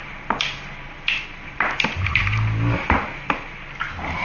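Fake plastic claws on the fingertips clicking and tapping against each other in a few scattered sharp ticks. A short low hum of a voice comes a little after two seconds.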